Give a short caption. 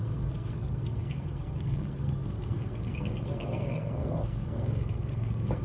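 Several puppies eating rice from plastic bowls: a steady run of chewing, smacking and lapping sounds.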